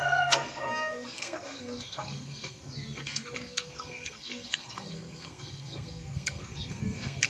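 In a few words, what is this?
rooster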